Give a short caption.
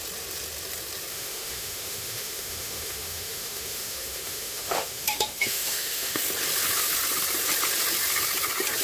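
Chicken and masala frying in a pan, sizzling steadily while a spoon stirs and taps against the pan.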